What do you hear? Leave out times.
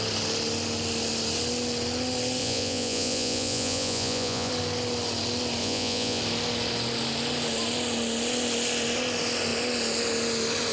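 Diesel pickup truck engine at full throttle under heavy load as it drags a pulling sled.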